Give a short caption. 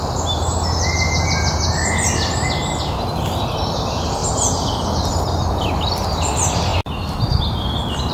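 Woodland birds singing, several songs overlapping in short chirps and trills, over a steady outdoor background hiss.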